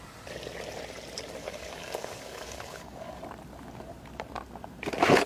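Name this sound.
pouring tea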